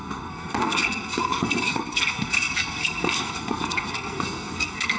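Tennis ball striking racquets and bouncing on the court: a run of sharp knocks, about three a second.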